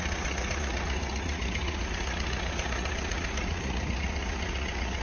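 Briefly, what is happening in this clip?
Farmall 450 diesel tractor engine running, with the Allis-Chalmers All-Crop 66 pull-type combine it drives working behind it.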